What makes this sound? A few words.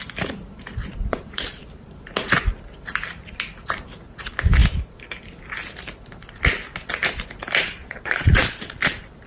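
slime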